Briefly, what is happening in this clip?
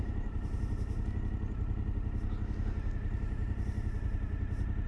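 Suzuki V-Strom 1050XT's V-twin engine running as the motorcycle rides slowly.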